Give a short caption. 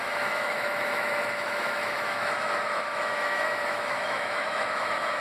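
Vertical milling machine running steadily while its spindle drives a rotating friction stir welding tool along the joint between metal plates.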